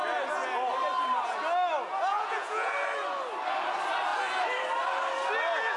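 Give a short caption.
Concert crowd shouting and yelling, many voices over each other at a steady loud level: the audience making noise to vote for a beer it thinks is good.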